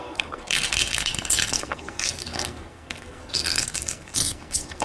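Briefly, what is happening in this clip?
Close-up eating sounds: chewing and wet mouth noises, with crackles and clicks as shell is peeled off a boiled duck egg.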